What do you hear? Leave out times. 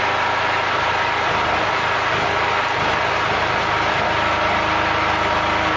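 Multipro GG 3900 portable generator's engine running steadily under the load of an inverter stick welder, with the crackle of the welding arc over it.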